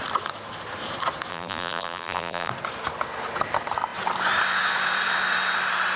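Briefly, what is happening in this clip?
Small clicks and crinkles of vinyl wrap film being handled and pressed onto a plastic grille.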